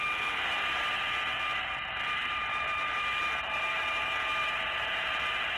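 A handheld RF electrosmog meter's audio output gives a loud, steady buzzing hiss with two constant whistling tones running through it. The meter is set to max and is picking up microwave signals, which the owner attributes to cell antennas in the area.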